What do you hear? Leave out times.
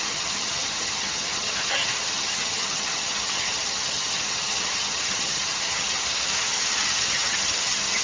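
Hot-air plastic welder giving a steady hiss of hot gas from its tip as TPO welding rod is melted onto the tab, with a few faint ticks.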